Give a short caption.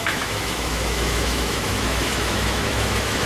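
Water in a stainless steel pot coming to the boil: a steady rumble and hiss that grows slightly louder.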